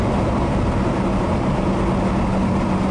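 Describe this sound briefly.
Moving car on a highway: a steady engine drone with a low hum over constant road noise.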